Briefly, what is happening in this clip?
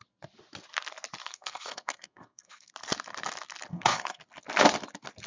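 A foil Panini basketball-card pack being torn open and crinkled in the hands.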